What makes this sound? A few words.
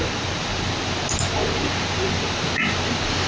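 computer mouse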